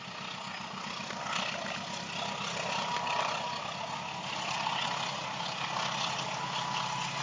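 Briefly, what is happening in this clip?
CC 201 diesel-electric locomotive hauling a passenger train, its engine drone and the train's running noise growing steadily louder as it approaches.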